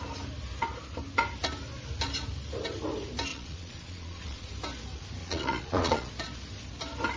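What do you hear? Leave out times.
Steel spatula scraping and knocking against the inside of an aluminium pressure cooker as soya chunks and onion are stirred and sautéed in a little oil, with a light sizzle underneath.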